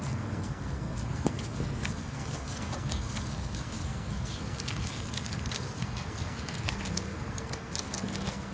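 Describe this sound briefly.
Wheel cleaning.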